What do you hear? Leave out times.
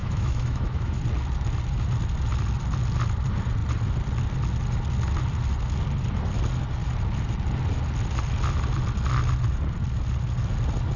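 Steady low rumble of wind rushing over the microphone of a bike-mounted camera while riding a road bike at speed, with a faint hiss of tyres and air over it.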